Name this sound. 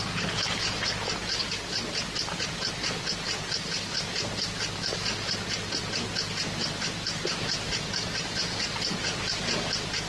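clock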